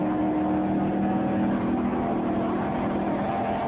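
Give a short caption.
Toyota van's engine revved up hard and held at high revs through a burnout, its rear tyres spinning on the tarmac.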